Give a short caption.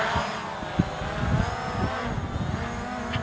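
DJI quadcopter drone's propellers spinning up and lifting off.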